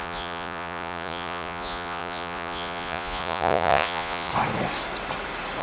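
Barbet dogs play-wrestling, with a few short dog vocalizations about four seconds in over a steady background hiss.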